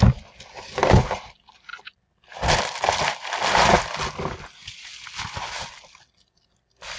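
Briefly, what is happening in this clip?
Plastic shipping packaging crinkling and rustling as it is handled and folded.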